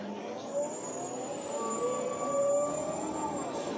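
City bus under way, its drivetrain whining in several tones that rise and fall in pitch over road noise. A thin high whistle runs from about a second in until just before the end.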